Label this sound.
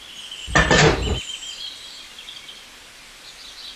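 tractor engine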